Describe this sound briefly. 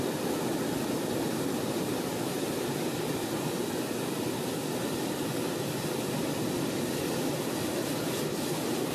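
Hot air balloon's propane burner firing in one long, loud blast heating the air in the envelope.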